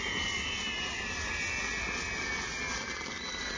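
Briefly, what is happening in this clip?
Spinning fire wheels on a pyrotechnic castle (castillo) giving a steady rushing hiss, with several high whistles that slowly fall in pitch.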